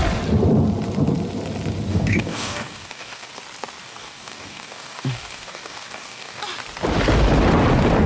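Rain falling with thunder: loud rumbling for the first three seconds, a quieter stretch of rain hiss, then a sudden loud crack of thunder about seven seconds in that rolls on.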